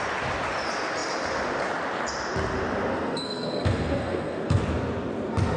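Basketball bounced on a hardwood gym floor as a pre-free-throw dribble: three thuds a little under a second apart in the second half, over the steady murmur of a crowd in a large hall.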